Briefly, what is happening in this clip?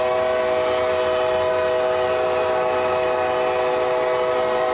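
K5LA five-chime train horn blowing a long, steady multi-note chord.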